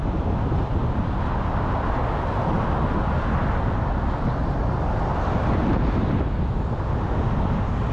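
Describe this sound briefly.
Car driving: a steady rumble of tyre, road and wind noise, with no speech.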